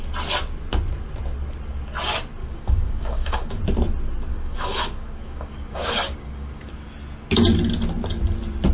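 A small blade slitting the plastic shrink wrap and seals on cardboard trading-card boxes: several short scratchy rasps, with a knock about seven and a half seconds in.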